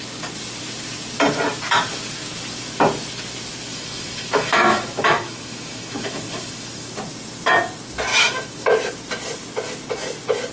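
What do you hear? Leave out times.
A spoon scraping and knocking in a frying pan as fried cabbage and bacon are scooped out into a serving bowl.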